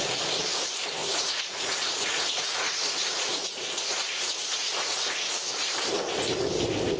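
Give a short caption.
Heavy rain pouring steadily.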